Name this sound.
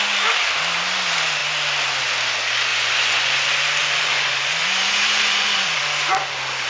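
dog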